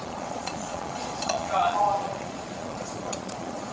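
A metal spoon scraping and clinking lightly against a ceramic bowl a few times while scooping food. A brief voice is heard in the background about halfway through.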